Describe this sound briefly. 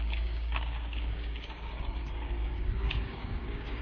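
Wind rumble on the microphone over the crunch of wheels rolling along a gravel path, with scattered small clicks of stones.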